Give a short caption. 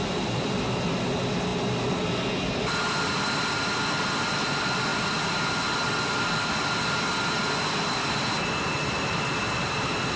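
Fighter jet engines running at ground idle: a steady loud hiss with high whining tones. The whine shifts abruptly a few times.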